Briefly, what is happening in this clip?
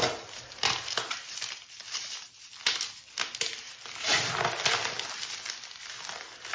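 Hands squeezing, scooping and crumbling packed powdered gym chalk mixed with cornstarch, making an irregular crunching, crackling sound as the clumps compress and break apart.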